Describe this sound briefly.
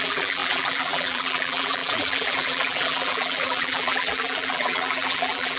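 Basement sump pump running with a steady low hum while groundwater pours from the drain-tile pipe into the pit.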